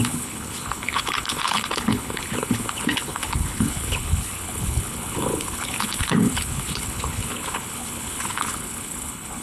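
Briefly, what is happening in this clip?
Domestic cat crunching dry kibble from a metal bowl, in irregular bursts of crunches with short pauses between.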